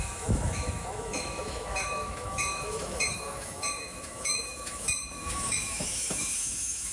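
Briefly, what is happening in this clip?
Metra bilevel commuter train rolling into the platform and braking to a stop, its wheels and brakes squealing.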